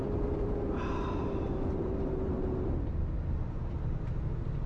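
Semi truck's diesel engine running at high revs inside the cab, with a deep rumble and a steady whine that drops slightly in pitch and stops about three seconds in. The automatic transmission is stuck, not shifting past sixth gear.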